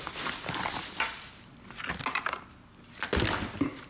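Plastic bags rustling and cosmetic packaging clattering as it is sorted by gloved hands, with scattered light clicks and one louder knock about three seconds in as a chrome jar lid is set down on the countertop.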